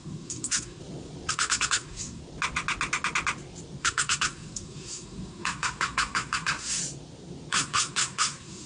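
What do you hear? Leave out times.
Metal keyboard stabilizer wire ticking and rattling against a phone's glass screen as its ends are pressed and rocked, in short clusters of rapid faint clicks. The rattle is the sign that the wire is not yet flat: its right side is still lifted.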